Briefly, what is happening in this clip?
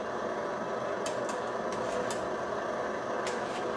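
MSR Dragonfly multi-fuel stove burning, its pressurised burner giving a steady rushing hiss, with a few faint light clicks.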